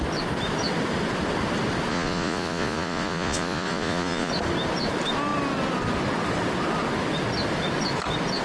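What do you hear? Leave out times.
Steady rushing outdoor background noise.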